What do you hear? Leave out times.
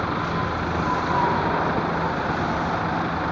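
Steady running of a hydroseeding rig's engine and pump with the hiss of slurry spraying from the hose nozzle, over road traffic.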